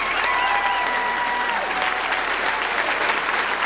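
Church concert audience applauding, with dense, steady clapping. In the first two seconds a voice holds a long call over the clapping.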